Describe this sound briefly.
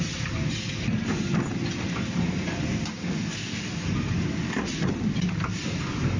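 Forging-line trimming press and shop machinery running with a loud, steady din, broken by irregular sharp metal clanks and knocks.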